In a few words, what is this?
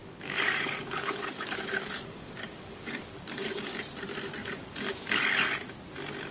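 servo motor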